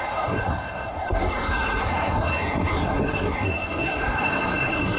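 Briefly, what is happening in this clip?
BNSF local freight train rolling away over a grade crossing.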